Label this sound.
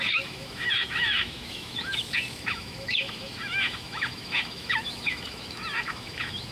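bird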